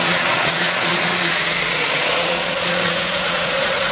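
Diesel semi-truck engines revving hard on a drag-strip start line, pouring black smoke, with a high whistle that rises over about two seconds and then holds steady.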